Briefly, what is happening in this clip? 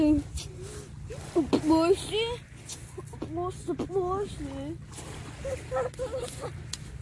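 A woman laughing in several short bouts over a steady low rumble.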